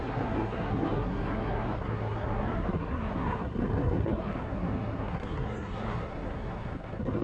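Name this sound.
traffic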